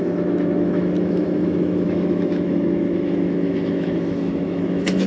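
Motorboat engine running steadily on the water, a continuous hum that rises slightly in pitch near the end.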